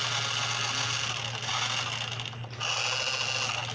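Electric motor and gearbox of a toy RC Porsche Cayenne whirring as its wheels spin freely in the air, running in reverse. It runs, stops briefly about two and a half seconds in, and starts again.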